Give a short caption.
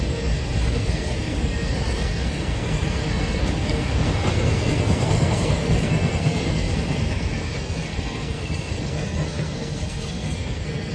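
CSX manifest freight train's cars rolling past: a steady rumble of steel wheels on rail with clickety-clack over the joints.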